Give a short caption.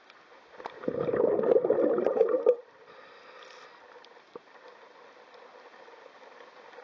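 Underwater sound.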